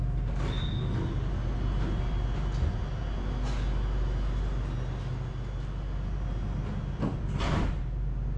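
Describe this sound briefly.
SRT Red Line electric commuter train: a steady low rumble and hum of the train.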